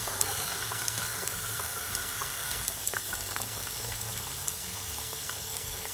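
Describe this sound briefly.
Flour-coated fish deep-frying in hot vegetable oil in a stainless steel saucepan: a steady sizzle with fine crackling that starts as the fish goes into the oil.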